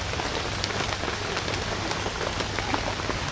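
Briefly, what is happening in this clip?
Steady rain falling, an even hiss with scattered single drops ticking.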